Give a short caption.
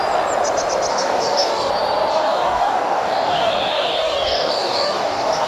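Outdoor ambience of a steady rushing noise that slowly rises and falls in pitch.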